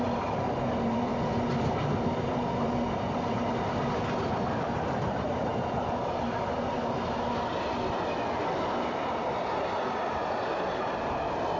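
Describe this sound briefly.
Container flat wagons of a long electric-hauled freight train rolling past, with wheel and rail noise and a steady whining tone.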